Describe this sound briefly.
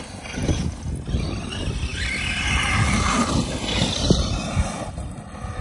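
Traxxas Maxx electric RC monster truck driving over dry grass and leaves: the motor whines and the tyres swish as it speeds up and slows.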